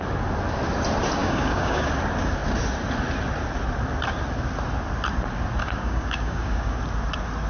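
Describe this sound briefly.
Outdoor vehicle noise: a car's engine and tyres as an SUV pulls out and drives slowly through a parking lot, over a steady low traffic rumble.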